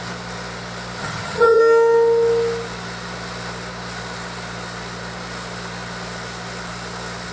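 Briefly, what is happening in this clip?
Kalamazoo rail motorcar engine idling steadily.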